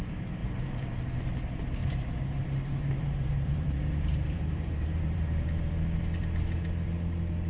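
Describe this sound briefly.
Scania K124IB coach's rear-mounted straight-six diesel engine running under way, heard from inside the passenger cabin.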